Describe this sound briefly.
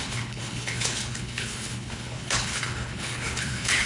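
Hands handling paper and packaging.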